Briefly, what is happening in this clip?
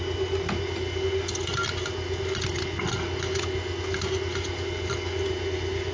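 Scattered light clicks and taps of small tools being handled and set down on a workbench, over a steady low hum.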